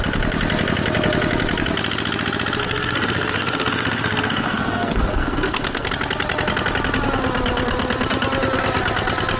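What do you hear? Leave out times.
Single-cylinder diesel engines of two-wheel walking tractors chugging in a fast, steady beat under load as they haul loaded trailers through soft dirt.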